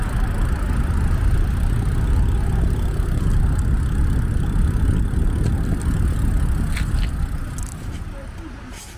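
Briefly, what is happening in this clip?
Road traffic on a busy multi-lane street: cars and trucks passing close by in a steady, loud wash of tyre and engine noise.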